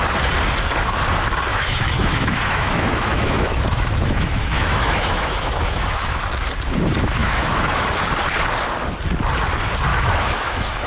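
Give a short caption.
Skis sliding and scraping over packed snow, with wind rumbling on the microphone of a moving skier.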